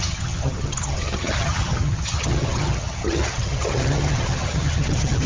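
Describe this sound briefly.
Sea water sloshing and slapping irregularly against rock walls around a sea kayak, with wind buffeting the microphone as a steady low rumble.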